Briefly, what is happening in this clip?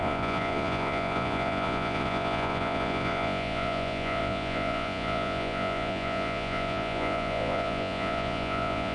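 Old field recording of the C57 144 steam locomotive's passenger train: a steady rumble with sustained whistle-like tones.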